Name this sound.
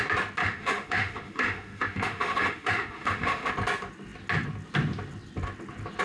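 spoon on glass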